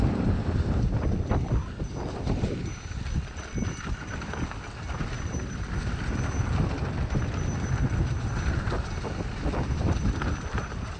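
Mountain bike clattering and rattling over a rough dirt trail on a downhill run, a dense stream of irregular knocks from the frame and chain over a steady rumble of tyres and wind on the microphone.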